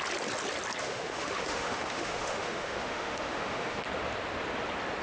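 Steady rush of river water flowing past, an even hiss with no pauses. A few short sharp noises stand out in the first second.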